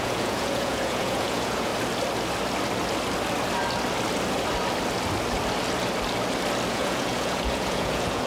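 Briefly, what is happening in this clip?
Water pouring steadily into live-seafood holding tanks: a constant rushing, trickling flow.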